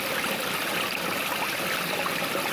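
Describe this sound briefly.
Shallow rocky creek running steadily over stones, an even babble of flowing water.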